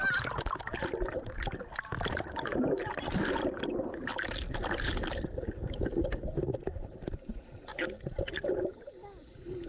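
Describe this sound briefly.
Seawater splashing and sloshing around swimmers at the surface.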